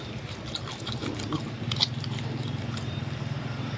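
A person chewing and picking at fish with his fingers, giving a few short clicks and smacks, over a steady low hum that grows louder about two seconds in.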